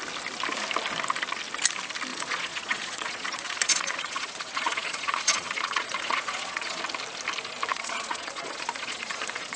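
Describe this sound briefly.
Battered squid fritters deep-frying in a wide pan of hot oil: a steady, dense crackling sizzle.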